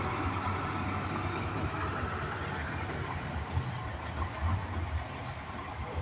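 Dump truck's diesel engine running at low revs, a steady low rumble under a haze of noise that grows gradually quieter.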